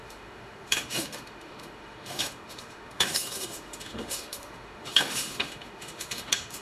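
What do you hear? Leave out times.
Bunches of keys on metal rings being hung on and pulled off a magnetic wooden key holder: repeated metallic clicks as the rings meet the magnets, and the keys jangle against each other.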